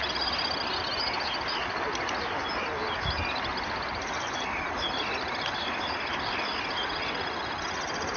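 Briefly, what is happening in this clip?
Wetland ambience.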